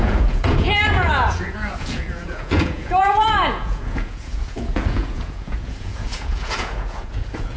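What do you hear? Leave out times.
Furniture being shoved and dropped around a room: repeated knocks and thuds, with a door slamming, and short high wordless cries from a woman in between.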